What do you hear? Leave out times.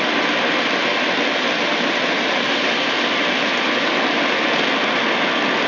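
Shortwave static and hiss from a Tecsun PL-880 receiver tuned between stations in the 41-metre band, with faint steady whistles in the noise.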